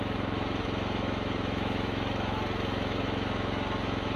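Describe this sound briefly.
Small engine of a mini excavator without a counterweight running steadily.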